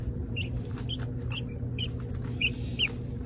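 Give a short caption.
Young chickens peeping and chirping in many short calls close to the microphone, with scattered clicks and taps as they peck at and brush against the phone. A steady low hum runs underneath.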